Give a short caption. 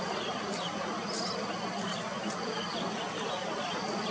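Insects buzzing in a steady, high-pitched chorus, with a few short faint chirps over it.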